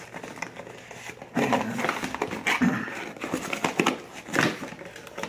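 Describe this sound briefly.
Cardboard packaging being handled and pulled open.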